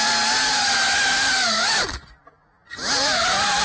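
FPV racing quadcopter's brushless motors and propellers whining at high throttle, heard from the drone's own camera. A little past one and a half seconds in, the whine dips in pitch and cuts out for under a second, then spools back up with a rising pitch.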